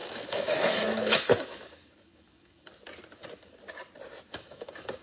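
Clear plastic bag crinkling as a bagged vinyl figure is handled and pushed into its cardboard box, with a couple of sharp clicks about a second in. After that come softer taps and rustles of handling.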